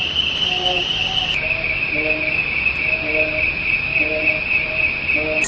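Crickets trilling steadily at a high pitch, which steps down slightly about one and a half seconds in. Short, lower pitched calls repeat about twice a second beneath the trill.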